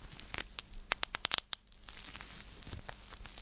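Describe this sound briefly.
Rolled-up plastic bubble wrap twisted and squeezed by hand close to the microphone: continuous crinkling with sharp bubble pops scattered through it, some in quick runs.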